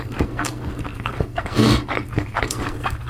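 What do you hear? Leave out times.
Close-miked eating sounds of two people chewing noodles: wet smacks and mouth clicks.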